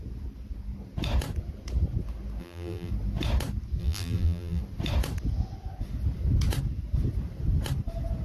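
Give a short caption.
Plastic parts of an SD Gundam model kit snapped and pressed together by hand: about ten sharp plastic clicks, some in quick pairs, over low rubbing and handling noise.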